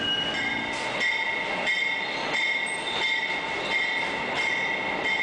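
Subway work train of flat cars rolling past, its wheels squealing in a steady high ring, with a clack every second or so as the wheels cross rail joints.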